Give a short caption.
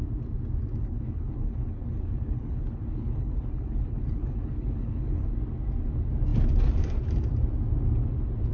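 Steady low rumble of a Dacia car's engine and tyres heard from inside the cabin while driving on the road.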